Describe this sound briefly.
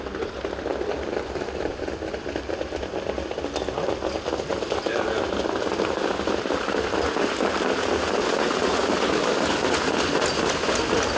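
Harness-racing trotters' hoofbeats and sulky wheels on a sand track: a dense, rapid clatter that grows louder as the field comes closer.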